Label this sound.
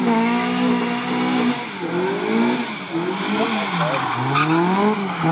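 drift car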